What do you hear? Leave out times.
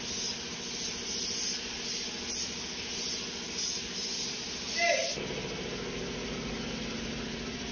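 Compressed-air paint spray gun hissing as paint is sprayed onto a mini bus body, mostly in long steady passes.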